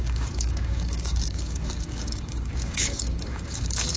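Metal buckles, rings and snap hooks on a dog's pulling harness jingling and clinking in quick irregular clicks, sharpest about three and four seconds in, over a steady low rumble.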